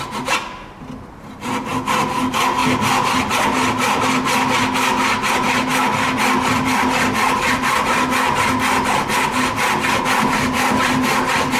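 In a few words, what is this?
hand saw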